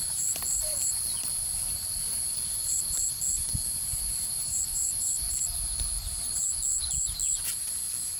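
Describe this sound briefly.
Insects calling: a steady high trill, with a cricket chirping in short runs of three or four pulses.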